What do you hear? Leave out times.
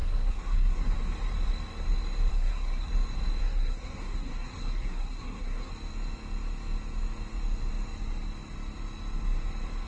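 Can-Am Outlander ATV running at riding speed on a gravel trail. The engine note rises and falls a little with the throttle over a heavy, unsteady low rumble.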